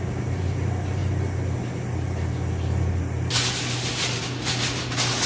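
A low steady hum, then from about three seconds in, aluminium foil crinkling in a run of rustles as a sheet of it is spread over a baking dish.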